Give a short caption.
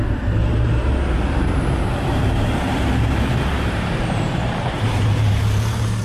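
Road traffic: motor vehicles passing close by over a steady engine rumble, with several passing swells and a couple of short hisses.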